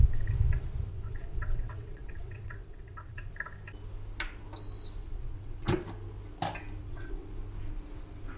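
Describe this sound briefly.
De'Longhi Clessidra drip coffee maker brewing.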